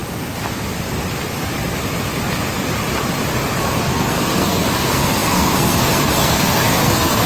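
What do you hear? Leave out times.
Rushing water of a mountain waterfall, a steady noise that grows steadily louder.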